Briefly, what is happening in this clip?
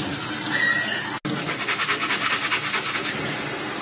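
Tap water running into a stainless steel sink, splashing over scallop shells in a mesh strainer while hands rub and rinse them.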